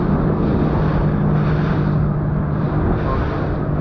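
Steady hum of a small aluminium boat's outboard motor running at idle, mixed with wind buffeting the microphone.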